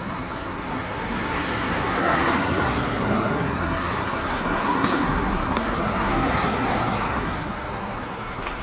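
Road-traffic noise, a steady rush that swells through the middle and eases toward the end, with a few faint clicks.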